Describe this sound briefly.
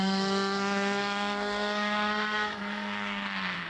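Rally car engines at full throttle on a tarmac stage, revving hard and climbing in pitch.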